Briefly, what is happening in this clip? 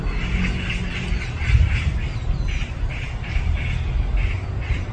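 Forest birds calling.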